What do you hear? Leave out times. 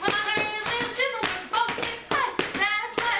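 Hand percussion: palms slapping and clapping in a quick, steady rhythm.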